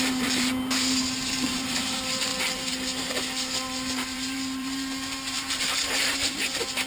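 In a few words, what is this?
air blowgun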